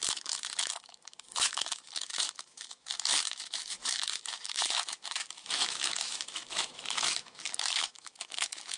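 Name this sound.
foil wrapper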